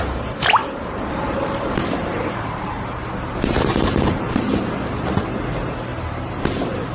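Irregular sharp clicks and knocks, some coming in quick clusters, over a faint steady hum.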